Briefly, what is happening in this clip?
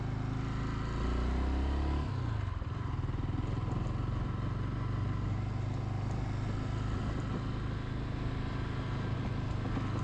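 Honda CB Twister 250F motorcycle's single-cylinder engine running under way while riding.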